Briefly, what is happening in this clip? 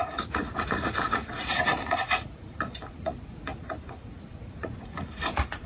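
Cockatiel's beak gnawing and scraping at a wooden perch stand.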